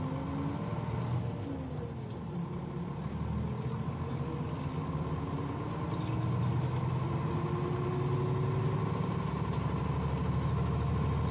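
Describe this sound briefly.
Nissan Diesel KL-UA452MAN city bus diesel engine pulling away, heard from inside the bus.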